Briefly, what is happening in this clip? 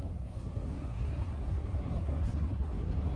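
Steady low road and engine rumble inside a moving car's cabin.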